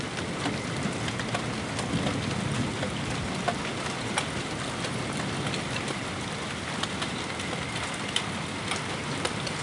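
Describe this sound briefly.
Thunder after a nearby lightning flash.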